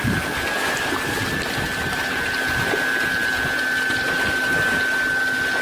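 Water rushing and churning in a fish-farm channel, with a dense crowd of hybrid magur catfish splashing at the surface, over a steady high-pitched whine.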